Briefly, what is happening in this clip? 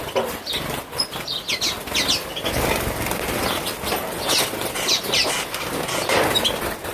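Gouldian finches giving scattered short, high chirps and calls.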